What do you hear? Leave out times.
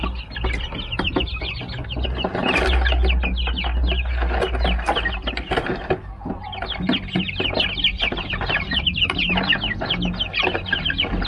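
Young silver laced Wyandotte chicks, 39 days old, peeping and cheeping in a constant chorus of short high notes.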